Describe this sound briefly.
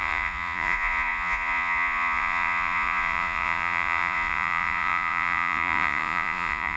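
1960 Cooper T-52 Formula Junior's four-cylinder engine at racing speed, heard from the cockpit: the revs rise and fall through the corners.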